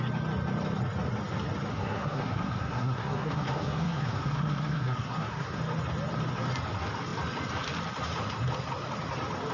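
A steady low engine hum runs throughout with a noisy background, and faint voices come and go beneath it.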